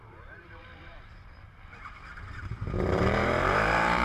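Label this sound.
UTV engine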